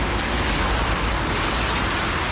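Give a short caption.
Steady hiss of sleet falling on a wet city street mixed with tyres swishing on wet pavement.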